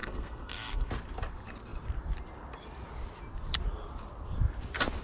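Handling noise from fishing tackle in a small boat: a low steady rumble, a brief rustle about a second in, a single sharp click just before four seconds in, and another short knock near the end.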